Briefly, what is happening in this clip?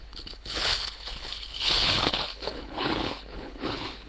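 Close-miked biting and chewing of clumps of fluffy white ice, a dense run of crisp crunches.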